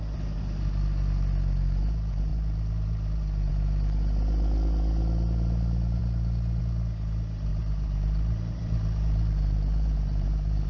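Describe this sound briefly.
Farm tractor's diesel engine running steadily while driving along a farm track.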